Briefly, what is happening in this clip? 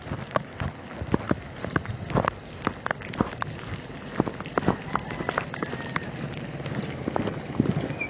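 Steady rain falling.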